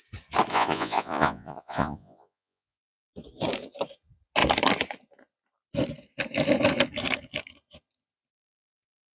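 Hard plastic parts of a compost tumbler crunching and creaking as they are forced together, in three bursts of a second or two each.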